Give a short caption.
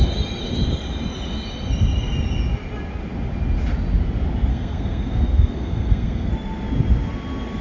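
KRL electric commuter train braking into the station.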